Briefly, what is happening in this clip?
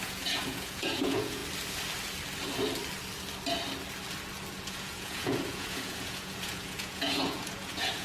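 Fried rice with shrimp and chicken stir-frying in an aluminium wok. A metal spatula scrapes and knocks against the pan at irregular intervals over a steady sizzle.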